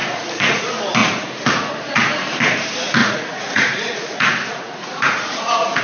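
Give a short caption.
A basketball being dribbled on an indoor court.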